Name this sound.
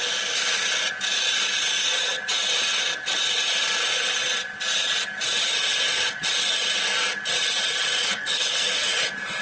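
wood lathe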